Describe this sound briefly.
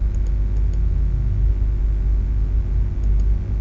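A computer mouse clicked several times, each click a faint pair of press and release ticks, over a steady low hum.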